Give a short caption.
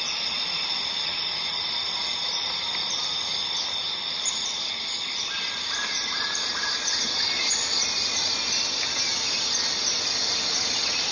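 Tropical rainforest insect chorus: steady, high-pitched, unbroken trilling from many insects.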